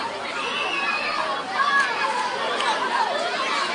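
Many children's voices chattering and calling out at once, an indistinct din of a group of children at play, with a few louder calls about halfway through.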